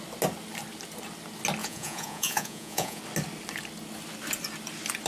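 A metal spoon stirring a liquid marinade in a glass measuring cup, clinking sharply against the glass at irregular moments.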